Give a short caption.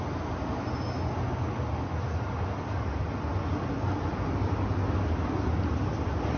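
MTR M-Train running, heard from on board: a steady low rumble with wheel and track noise.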